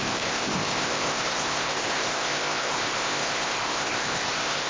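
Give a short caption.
Heavy rain falling in a dense, steady hiss.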